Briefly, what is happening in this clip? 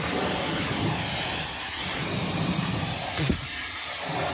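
Pressure washer jet spraying water onto a car's wheel and body: a steady hiss.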